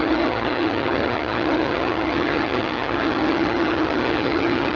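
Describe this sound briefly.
Jet engines of taxiing airliners, a McDonnell Douglas MD-11 freighter passing close with an Airbus A380 behind it, running at taxi power.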